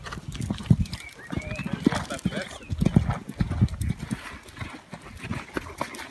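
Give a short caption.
Horse's hooves cantering on a sand arena, a steady run of dull thuds that grows louder and fades as the horse passes.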